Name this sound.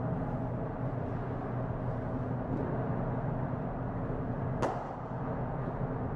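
cricket bat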